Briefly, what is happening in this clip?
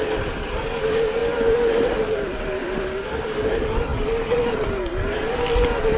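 Electric mountain bike motor whining, its pitch rising and falling as the rider pedals and changes speed, over the rumble and rattle of tyres on a rocky dirt trail.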